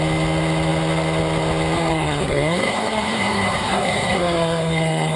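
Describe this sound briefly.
Small single-cylinder four-stroke engine of a Honda XR/CRF100-class race bike at full race pace, revving up and dropping in pitch at each upshift.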